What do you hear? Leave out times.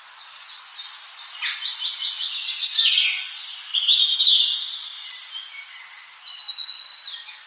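Songbird singing.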